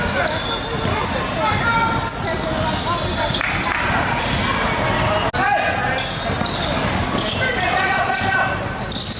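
A basketball bouncing on a hardwood gym floor during play, with indistinct voices of players and spectators echoing in a large hall.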